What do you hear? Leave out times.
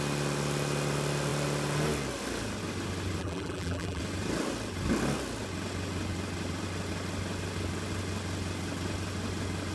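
Honda NHX110 scooter's single-cylinder four-stroke engine running on its newly fitted idle air control valve.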